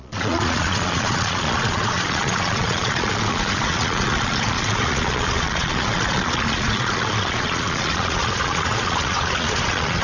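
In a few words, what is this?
waterfall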